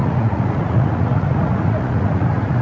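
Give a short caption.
City park ambience: a steady hum of road traffic.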